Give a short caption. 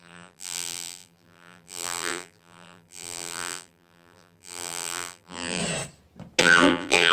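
A person coughing.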